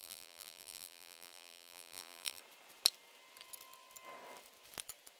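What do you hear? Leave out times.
Sharp clicks and knocks.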